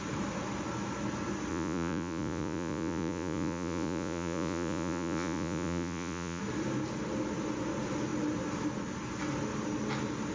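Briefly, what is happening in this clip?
Cincinnati Milacron Saber 1250 CNC vertical machining center running with a steady mechanical hum made of several held tones, one of them high-pitched, while its table traverses under power. A few faint clicks come through.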